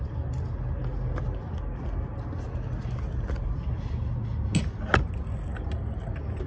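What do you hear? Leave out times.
Small objects being handled on a table.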